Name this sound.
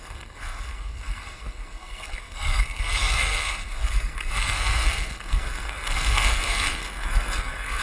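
snow sliding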